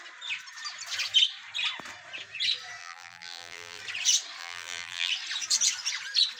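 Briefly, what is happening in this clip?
Budgerigars chattering, with many short sharp chirps and squawks overlapping at an irregular pace.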